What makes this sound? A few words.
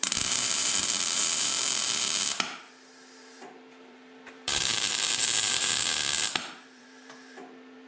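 welder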